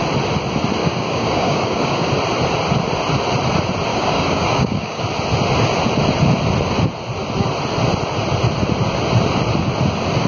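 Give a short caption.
Sea surf washing onto a sandy beach, with gusty wind buffeting the microphone.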